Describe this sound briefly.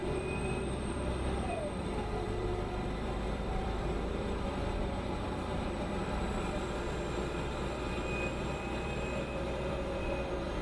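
Diesel engine and drivetrain of a 1995 New Flyer D40LF transit bus under way, heard on board.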